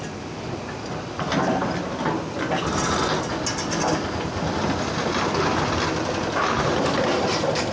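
A heavy excavator works at breaking out old rail track. A steady diesel hum runs under it, and about one and a half seconds in irregular metallic clanks and scraping begin, with several louder hits.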